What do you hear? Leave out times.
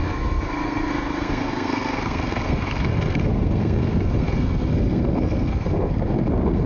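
Dirt bike engine running while under way.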